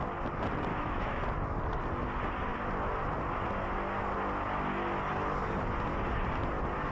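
The so-called mysterious trumpet-like 'strange sounds' reported around the world: a loud, steady low drone with held tones under a constant rush of noise, starting abruptly.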